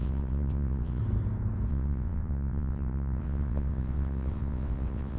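A steady low mechanical hum over a constant background rumble.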